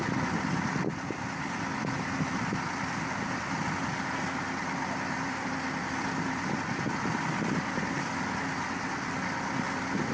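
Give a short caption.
Excavator diesel engine running steadily at a low idle-like hum.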